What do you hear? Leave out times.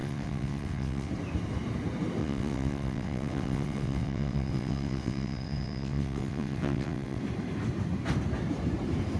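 Flat wagons of a long freight train rolling past close by: a steady heavy rumble with scattered clicks of wheels over rail joints.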